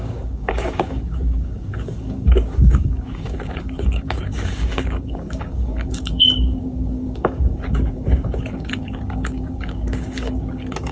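Close-up mouth sounds of a person chewing a mouthful of rice and fish, small wet clicks and smacks. A brief high ping sounds once just past halfway.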